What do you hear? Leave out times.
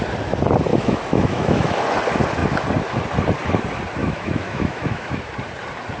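Wind buffeting the microphone in irregular gusts over the wash of sea waves on a rocky shore.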